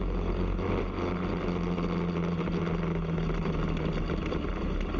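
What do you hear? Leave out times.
Briggs & Stratton LO206 kart's single-cylinder four-stroke engine running at racing speed, heard from on board the kart. Its pitch rises and falls gently several times as the kart brakes and accelerates through the corners.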